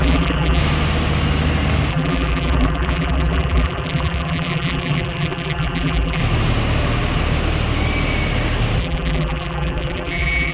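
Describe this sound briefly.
Steady low rumble of road traffic, with vehicle engines running.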